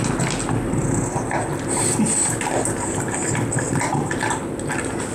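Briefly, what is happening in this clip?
French bulldog eating kibble from a metal bowl: irregular crunching and chewing.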